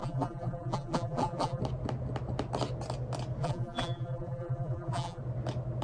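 Irregular light clicks and taps, several a second and clustered in the first half, over a steady low hum from a running computer. A short high tone sounds once about four seconds in.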